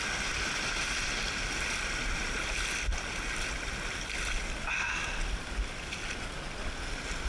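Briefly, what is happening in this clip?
Shallow mountain stream running over gravel: a steady, faint rushing of water.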